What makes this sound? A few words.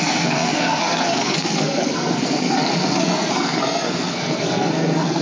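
race car engines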